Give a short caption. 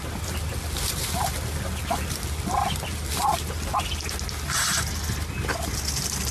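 Muscovy duck hen and her ducklings calling softly: scattered short calls and peeps.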